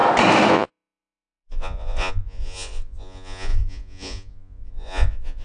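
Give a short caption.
A noise swells quickly to a loud peak and cuts off suddenly.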